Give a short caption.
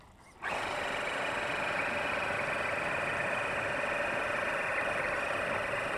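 Electric motor and gear drivetrain of a scale RC Land Rover Defender whining under throttle while it sits stuck in a mud pit with its wheels spinning.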